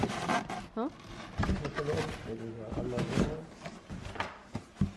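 Hands rubbing and scraping against the flaps inside a corrugated cardboard moving box, with short, uneven knocks and rustles of cardboard.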